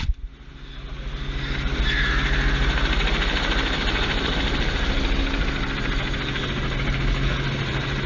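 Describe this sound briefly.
Steady drone of a light helicopter's engine and rotor heard from an open-door cabin.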